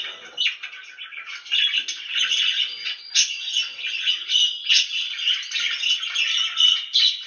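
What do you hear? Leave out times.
Several caged budgerigars chirping and chattering together, a busy, unbroken stream of quick, high calls with sharper squeaks scattered through it.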